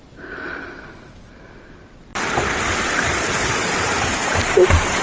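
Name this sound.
creek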